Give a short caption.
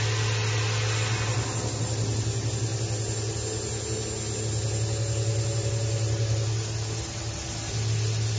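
Grizzly G0704 hobby mill converted to CNC, running.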